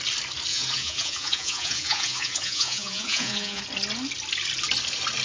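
Kitchen tap running into a basin of water while a hand swishes and rubs a whole fish in it, with steady splashing and small water clicks throughout.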